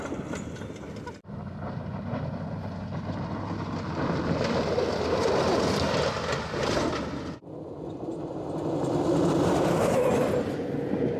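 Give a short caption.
Electric off-road race buggy with twin 9-inch DC motors driving hard over sand and gravel in several short clips.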